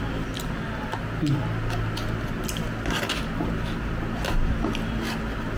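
Scattered light clicks and taps of a metal fork against a clear plastic cake container as cake is cut and scooped, over a steady low hum.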